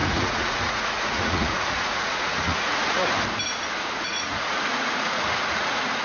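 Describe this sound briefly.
Heavy rain falling and streaming off a roof edge, a dense steady hiss.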